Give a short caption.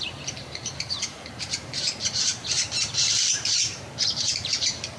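Small songbirds chirping and twittering in quick strings of short, high calls.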